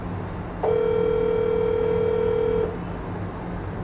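Telephone ringback tone from an outgoing call on a phone's speaker: one steady ring about two seconds long, starting about a second in, as the called phone rings unanswered. A low steady hum runs underneath.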